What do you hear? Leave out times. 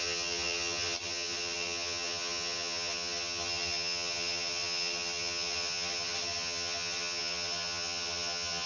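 Scattered clicks and knocks.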